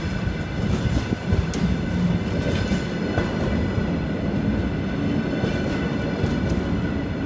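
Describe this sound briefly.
Freight train of container flatcars rolling past at speed: a continuous low rumble with irregular wheel clacks over the rail joints and a faint steady high whine.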